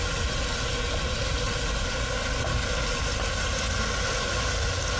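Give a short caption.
Meat frying in a pot on a camp stove.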